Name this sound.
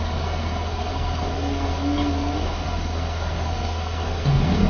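engine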